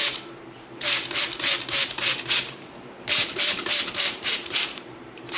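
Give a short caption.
Hand trigger spray bottle misting water onto the hair in quick squirts.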